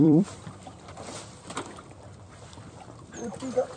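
Men's voices: a short, loud call right at the start and brief calls near the end, with a quiet stretch and a few faint clicks in between.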